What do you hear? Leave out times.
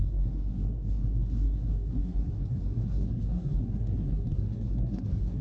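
Steady cabin noise from inside a car driving on a wet road in rain: a constant low rumble of engine and tyres, with no distinct events.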